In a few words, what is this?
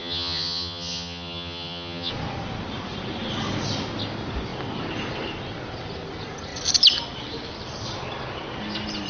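bird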